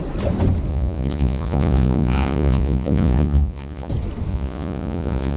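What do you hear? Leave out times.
Wind buffeting the microphone over the wash of the sea around a small boat, with a few knocks on the deck.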